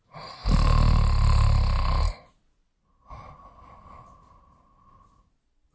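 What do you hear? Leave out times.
A person snoring in slow, even rhythm.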